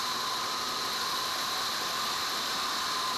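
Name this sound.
bandsaw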